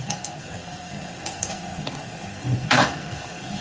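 A few light clicks from a computer mouse and keyboard in the first second and a half, then one sharper, louder click about three seconds in, as a command is pasted into a terminal and entered.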